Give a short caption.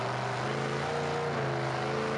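Engine of a 485-horsepower modified Massey-Harris 30 pulling tractor.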